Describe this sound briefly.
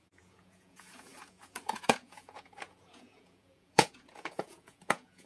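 Hard plastic clamshell carrying case of a multimeter being handled.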